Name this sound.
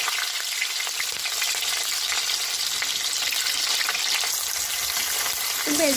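frying onions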